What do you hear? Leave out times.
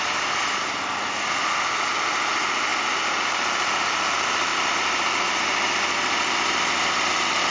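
Hino 500 dump truck's diesel engine pulling up a steep hairpin climb under load, growing steadily louder as the truck approaches.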